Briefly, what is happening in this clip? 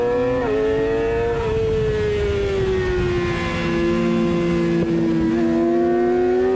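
Suzuki GSX-R sportbike's inline-four engine at racing revs, pitch rising and falling with sudden steps at gear changes.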